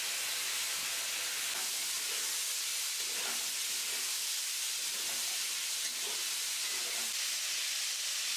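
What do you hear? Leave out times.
Food frying in hot oil in a pan: a loud, steady sizzle, stirred now and then, with scattered light knocks.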